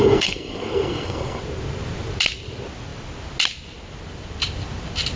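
Crosman Marksman spring-air BB pistol firing three shots, each a sharp snap, the second about two seconds after the first and the third about a second later. A few fainter clicks follow near the end.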